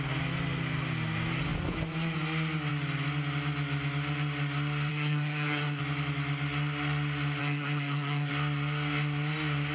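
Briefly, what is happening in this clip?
Multirotor drone's electric motors and propellers humming steadily, heard close up from a camera mounted on the drone. The pitch dips and recovers several times as the drone lifts off, manoeuvres and climbs.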